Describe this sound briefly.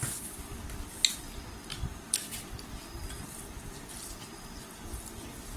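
Eating sounds: fingers squishing and mixing rice and fish curry on stainless steel plates, with chewing and scattered light clicks of food and fingers against the metal.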